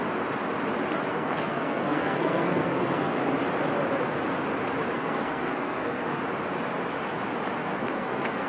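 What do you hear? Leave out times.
Steady city ambience.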